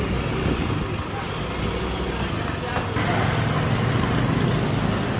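Roadside traffic and vehicle engine noise, steady throughout, with indistinct voices mixed in.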